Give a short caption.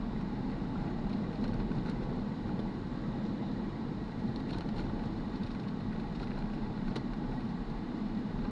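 Steady drone of a car's engine and tyres heard from inside the cabin while driving.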